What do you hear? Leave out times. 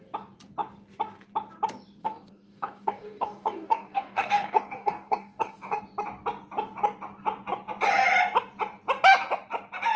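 Chickens clucking: a quick string of short clucks.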